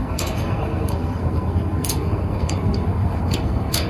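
A handful of sharp, irregular clicks and taps from fastening hardware while a bolt goes in on a steel shed's gable. The loudest click comes near the end. A steady low rumble runs underneath.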